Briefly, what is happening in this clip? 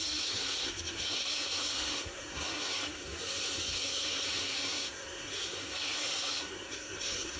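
Wood lathe starting up and running with an ebony blank spinning in the chuck, while a hand-held narrow chisel cuts into it in repeated scraping bursts.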